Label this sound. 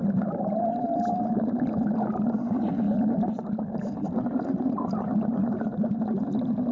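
welding arc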